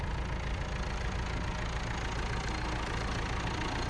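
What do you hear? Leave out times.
1963 Massey Ferguson 65's 3.3-litre four-cylinder diesel engine running steadily.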